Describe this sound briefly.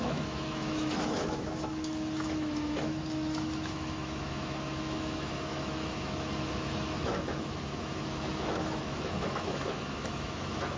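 Small hydraulic excavator running steadily, with a hydraulic whine that comes and goes as the bucket works at a brick wall.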